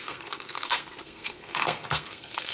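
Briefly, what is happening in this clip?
Small clear plastic bags crinkling as they are handled and opened, with irregular sharp crackles.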